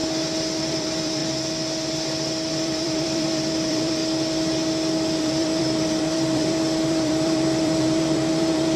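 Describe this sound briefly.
CNC milling machine spindle driving a coated end mill through an aluminium part: a steady pitched whine, one tone with another an octave above it, over an even hiss of cutting and coolant mist.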